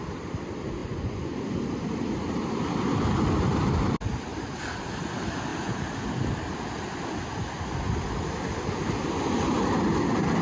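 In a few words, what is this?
ocean waves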